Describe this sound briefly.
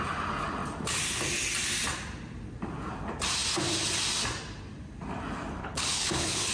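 Steel-rule die bending machine working in cycles.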